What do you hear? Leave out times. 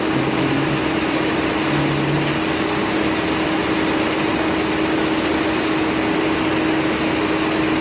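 John Deere self-propelled forage harvester's diesel engine running steadily.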